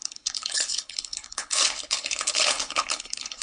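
Foil trading-card pack wrapper crinkling and tearing as it is opened by hand: a dense run of crackles, loudest about three-quarters of the way through.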